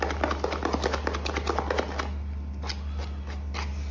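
Stirring a fluffy glue-and-shaving-cream slime mixture in a bowl: quick clicks and scrapes of the utensil against the bowl for about two seconds, then a few scattered taps.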